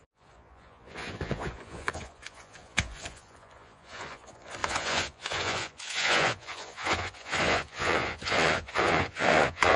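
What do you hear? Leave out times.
Nordic Pocket Saw, a hand-pulled pocket chainsaw chain, cutting through a fallen conifer log with back-and-forth scraping strokes. The strokes start slow and uneven.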